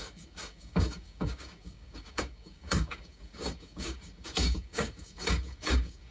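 EMT steel conduit being pushed through a row of snug red plastic clamps: a faint, irregular run of light knocks, clicks and scrapes as the tube slides in and catches, with one sharper knock about halfway through. The tube-cutter end is razor sharp and tends to bite into the clamps.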